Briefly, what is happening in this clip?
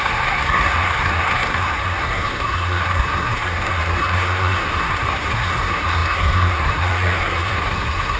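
Onboard sound of a racing go-kart's motor running at speed, a steady low rumble whose pitch shifts up and down through the lap.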